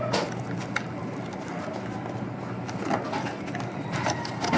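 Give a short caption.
Intel retail cardboard box and its clear plastic packaging being handled and closed up by hand: scattered clicks and rustles.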